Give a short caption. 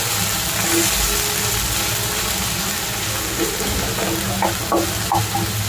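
Chopped onions sizzling in hot mustard oil in a non-stick kadhai with a steady hiss.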